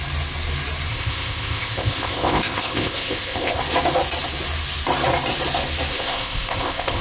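Potatoes and spice paste sizzling in oil in an aluminium kadai while a metal spatula stirs and scrapes the pan, with sharp metal clinks now and then, over a low steady hum.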